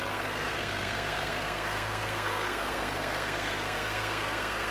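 Mahindra Arjun Novo 605 tractor's 57 hp turbo diesel engine running steadily under load while pulling a harrow through tilled soil, with a thin faint whine above the engine note.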